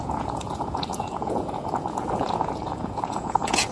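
Food simmering in a small camp pot on the heat: steady bubbling with a dense crackle of tiny pops. A single light click comes near the end.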